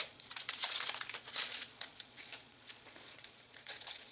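Plastic bag holding cutting dies crinkling and rustling as it is handled and worked open, in quick irregular crackles that thin out after about three seconds.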